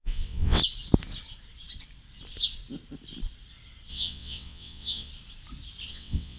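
Small birds chirping: short, high chirps that slide down in pitch, repeating every second or so. A sharp click about half a second in and a dull knock near the end.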